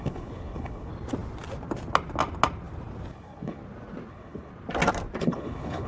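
Three quick knocks on a wooden front door, then a couple of seconds later a cluster of clicks and a rattle as the latch is worked and the door is opened.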